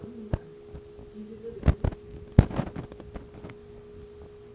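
Sharp clicks and knocks of a steel tape measure handled against a metal vent frame, one about half a second in and a loud cluster about two seconds in, over a steady hum.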